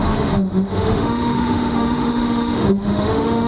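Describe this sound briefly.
Rally car engine heard from inside the cabin, held at high revs at full speed on a snowy stage. It dips briefly and changes pitch several times as the driver lifts off and changes gear.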